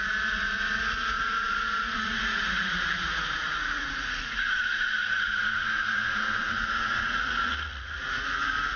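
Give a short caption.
Rotax Max 125cc two-stroke kart engine at racing speed, heard onboard.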